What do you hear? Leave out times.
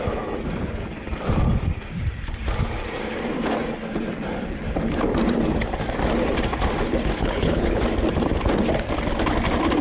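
Yeti mountain bike descending dry dirt singletrack: knobby tyres rolling and crunching over the dirt and the bike rattling and knocking over bumps.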